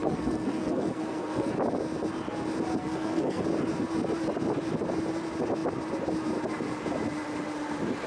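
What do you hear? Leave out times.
Steady rumble of wind on the microphone and road noise from a moving bicycle, with a constant low hum running through it.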